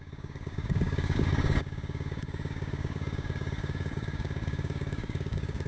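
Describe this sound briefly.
Small gasoline engine of a gravel plate compactor running.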